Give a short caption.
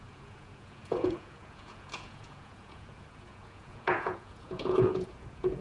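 Hands handling plastic bottle parts on a work surface: about half a dozen short, irregular knocks and crinkles.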